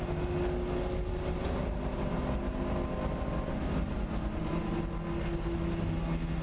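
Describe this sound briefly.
Porsche 911 SC's air-cooled flat-six engine heard from inside the cabin, run hard at racing speed, its pitch climbing through the revs and dropping back with each gear change.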